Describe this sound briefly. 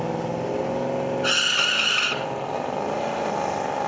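Car engines running in the open air amid a crowd's background voices.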